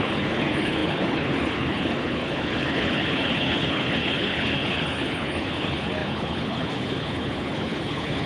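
Airbus A220's Pratt & Whitney geared turbofan engines running at taxi power, heard from a distance as a steady rush, with a faint higher whine that swells and fades in the middle.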